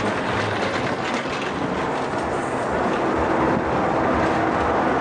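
BOLT roller coaster car running along the overhead steel track: a steady rail rumble that grows gradually louder as the car comes past.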